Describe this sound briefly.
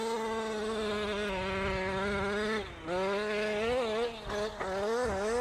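Two-stroke gas engine of a 1/5-scale Kraken VEKTA RC trophy truck, fitted with a tuned pipe, held at high revs at a steady pitch.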